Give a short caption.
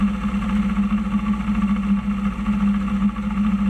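Motorcycle engine idling steadily at a constant pitch.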